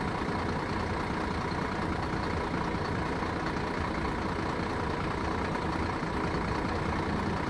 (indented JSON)
{
  "title": "Lime Street, Newcastle upon Tyne, UK - Lime Street",
  "date": "2019-10-13 15:28:00",
  "description": "Walking Festival of Sound\n13 October 2019\nBus, Car and train sound outside Cluny Bar",
  "latitude": "54.98",
  "longitude": "-1.59",
  "altitude": "15",
  "timezone": "Europe/London"
}